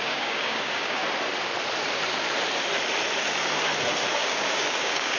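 Ground-level fountain jets splashing onto stone paving: a steady rushing hiss of falling water, with one short click near the end.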